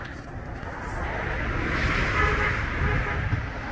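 A car passing on the road, its road noise swelling to a peak about halfway through and then easing off a little.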